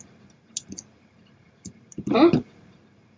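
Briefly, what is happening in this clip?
Typing on a computer keyboard.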